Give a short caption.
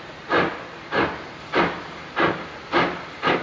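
Steam tank locomotive of the Caledonian Railway 439 Class (0-4-4T) working a passenger train, its exhaust chuffing in sharp, even beats.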